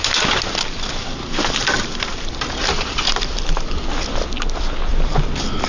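Scattered crackles and snaps of dry twigs and pine-needle litter on a forest floor, from footsteps and wooden branches being handled.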